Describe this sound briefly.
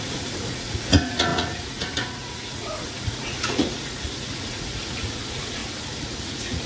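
Sliced onions sizzling in hot oil in an aluminium pot, a steady hiss as they are lightly fried.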